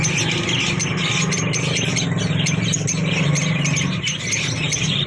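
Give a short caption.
A cageful of peach-faced lovebirds chattering, a constant stream of high-pitched squeaks and chirps.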